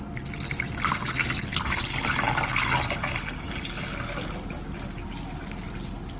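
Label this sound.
pouring water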